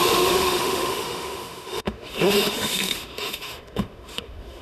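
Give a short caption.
Flatbed CNC cutting machine running steadily as it cuts corrugated cardboard: a loud, even mechanical drone with a faint high tone.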